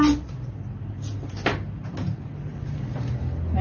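A strip of adhesive tape pulled off the roll and torn off: a few short rasping bursts, the loudest about one and a half seconds in.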